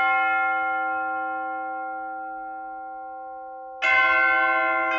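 Bell-like chimes struck twice, about four seconds apart. Each strike rings with several pitches at once and fades slowly.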